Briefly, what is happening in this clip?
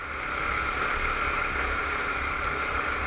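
Suzuki ATV engine running steadily while riding a dirt trail, with a low rumble of wind and trail noise on the microphone.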